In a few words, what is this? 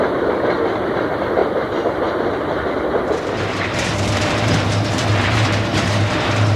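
freight train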